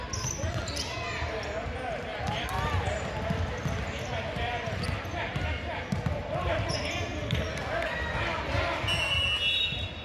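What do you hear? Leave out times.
A basketball dribbled on a hardwood gym floor during play, with indistinct voices of players and spectators echoing in the large hall.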